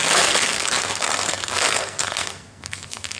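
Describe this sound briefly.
Kitchen handling sounds: cookware knocking and clattering as an enameled cast-iron frying pan and its lid are taken out and set on a gas stove.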